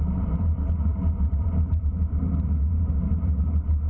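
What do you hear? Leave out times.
Steady, loud wind and road rumble on the microphone of an action camera carried along on a racing bicycle.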